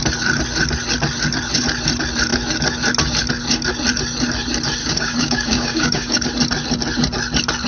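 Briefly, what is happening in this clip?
A steady electrical hum with several fixed tones.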